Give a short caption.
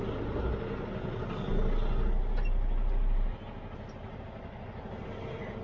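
Inside a semi-truck cab with the diesel idling, the power windows motor down in two runs.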